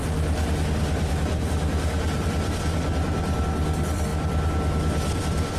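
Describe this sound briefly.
Diesel locomotive's engine running steadily with a low, even drone, heard from inside its cab with the side window open. A faint thin whine joins in during the later part.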